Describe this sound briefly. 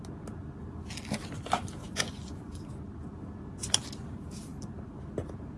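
Hands handling a clear plastic sheet and paper stickers: scattered light clicks and taps with short rustles and crinkles of plastic film and paper, over a steady low background hum.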